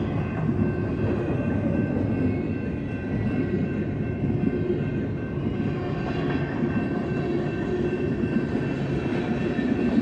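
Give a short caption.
Freight cars of a long BNSF manifest train rolling past at steady speed, steel wheels running over the rails with a clickety-clack. The tank cars, autoracks and boxcars go by with an even rumble throughout.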